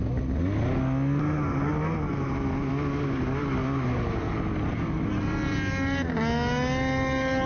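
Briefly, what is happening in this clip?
Polaris Switchback Assault 850 snowmobile's two-stroke twin engine revving up and down while riding.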